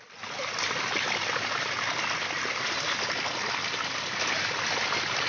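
Muddy water flowing steadily along a narrow earthen channel, a continuous rushing that starts suddenly about half a second in.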